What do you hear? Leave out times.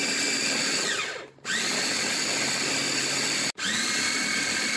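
Electric mini food chopper running in four pulses, each a steady high whine that climbs in pitch as it spins up, chopping raw chicken breast with onion and garlic.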